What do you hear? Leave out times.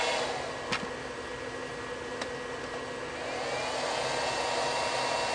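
Steady fan whir and electrical whine from a 750 W modified sine wave power inverter under heavy load from plugged-in heaters.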